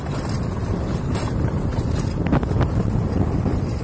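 Wind rushing over the microphone of a moving motorcycle, a steady low rumble with the bike's engine running underneath.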